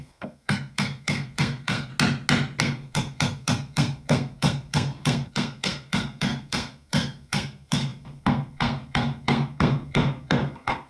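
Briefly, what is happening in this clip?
Chisel driven into oak by mallet blows.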